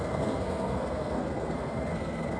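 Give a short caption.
Class 37 diesel locomotives with English Electric V12 engines running as they haul a test train away, a steady rumble with a faint high whistle, slowly fading as the train leaves.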